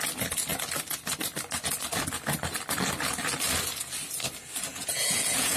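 Scissors cutting through a plastic courier mailer: a quick run of small snipping clicks, then plastic crinkling from about five seconds in as the bubble-wrapped package is pulled out.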